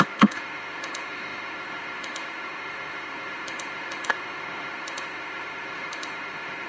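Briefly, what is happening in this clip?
Computer keyboard keys and mouse buttons clicking in irregular, scattered bursts as drawing commands are typed and picked.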